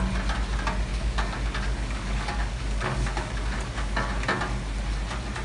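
Raindrops dripping onto a wet window ledge, light taps at an irregular pace, over a low steady hum.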